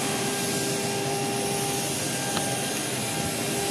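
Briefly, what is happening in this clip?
CNC router machinery running steadily.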